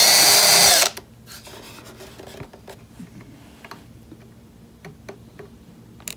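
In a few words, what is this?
power drill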